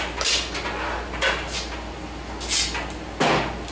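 Handling noise from a loose car wiring harness: a few short rustles and clicks about a second apart, and one louder knock about three and a half seconds in.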